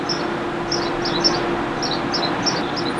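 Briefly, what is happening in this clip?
City street ambience: small birds chirping over a steady hum.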